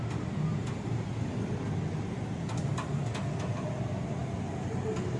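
Daikin inverter air conditioner outdoor unit running steadily, its compressor and condenser fan giving a steady hum and rush, with a few faint clicks. The system is running under charge while its R32 refrigerant is being topped up.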